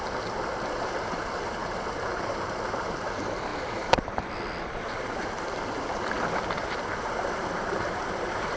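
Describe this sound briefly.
Shallow stream water running over rocks: a steady rushing.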